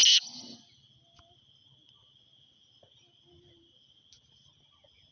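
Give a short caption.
Black francolin giving its evening call.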